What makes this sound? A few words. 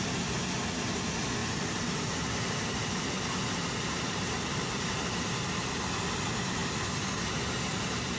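jet engine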